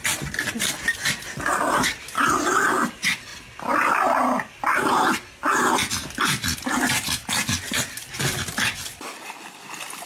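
Small dog growling and barking in a run of short bursts at a clothes iron held toward it; the vocalising stops about eight and a half seconds in.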